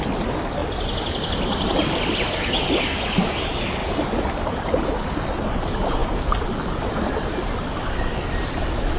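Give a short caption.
Steady running, trickling water.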